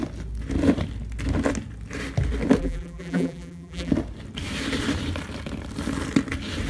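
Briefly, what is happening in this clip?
Dry soap shavings crushed and scrunched by hand: a crisp crinkling, crackling crunch.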